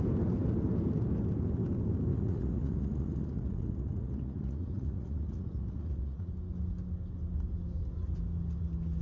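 Cabin noise of a four-engine Airbus A340-300 on the ground just after landing: a loud, steady low rumble of engines and rolling wheels. It eases a little about halfway through, and a steady hum comes in later.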